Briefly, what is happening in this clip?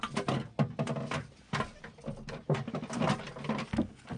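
Close handling noise as a just-caught speckled trout is fought, lifted and held on the line.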